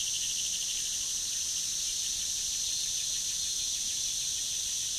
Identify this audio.
This was recorded in 2009 in a forest near Mulu in Sarawak, Malaysia (Borneo island).